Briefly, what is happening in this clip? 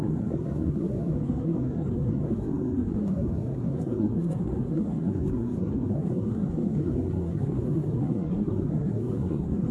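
Steady low cabin drone of a Boeing 737-800 in flight: its CFM56 jet engines and the air rushing past the fuselage, heard from inside the cabin.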